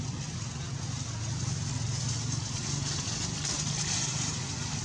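Steady low rumble with a hiss over it, outdoor background noise of the kind a vehicle tagger files as traffic, with no distinct events.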